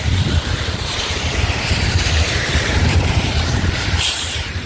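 New Flyer XD40 diesel city bus running close by, a steady low engine rumble under a wash of hiss. About four seconds in comes a short, sharp hiss of air from its air brakes.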